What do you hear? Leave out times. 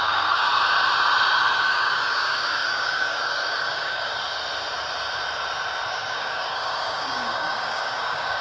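HO scale model freight train running past on the layout track.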